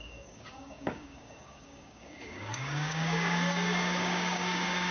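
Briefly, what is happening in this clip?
Clicks and knocks of the opened metal case and parts being handled.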